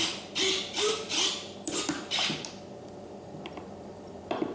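Small RC servos in a foam EDF jet whirring in about five short bursts as the control surfaces and nose-wheel steering are moved from the transmitter, followed by a couple of faint clicks near the end.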